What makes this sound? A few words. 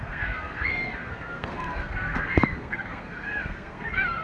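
gull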